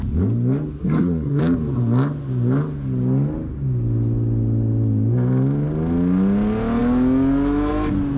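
BMW E36 328i's 2.8-litre straight-six revved in a run of quick throttle blips, with sharp exhaust pops, then settling to idle before one longer, slower rev that rises and falls.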